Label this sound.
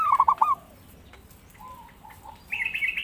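dove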